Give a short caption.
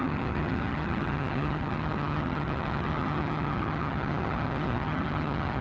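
Kubota MX5400 tractor's four-cylinder diesel engine running steadily as it drags a land plane through loose dirt.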